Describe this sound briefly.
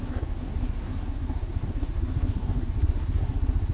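A small engine running steadily with a fast, even low throb, slowly growing louder.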